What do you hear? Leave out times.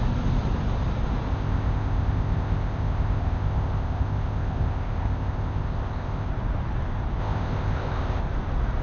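Steady city traffic on the riverside road: a continuous low rumble of car and van engines and tyres.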